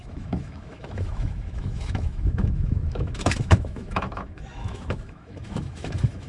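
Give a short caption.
Low rumble of wind and water around a small fishing boat drifting at sea.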